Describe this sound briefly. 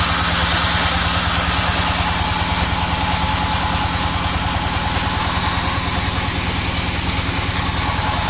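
Band sawmill running steadily with a low hum, its blade cutting lengthwise through an albasia log.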